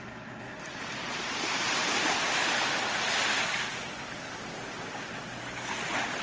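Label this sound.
ocean waves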